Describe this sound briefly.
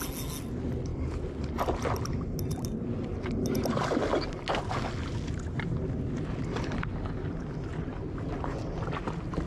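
A hooked trout splashing and thrashing at the surface in shallow water as it is reeled in on a spinning reel, giving irregular splashes and clicks over a steady low rush.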